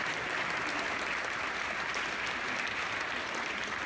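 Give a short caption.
Audience applauding.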